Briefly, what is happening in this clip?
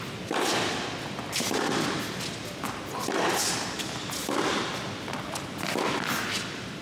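Tennis rally on an indoor hard court.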